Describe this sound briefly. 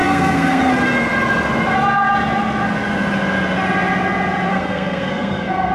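Fire truck sirens sounding on an emergency run.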